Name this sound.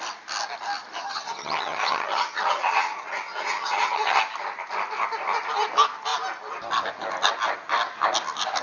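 flamingo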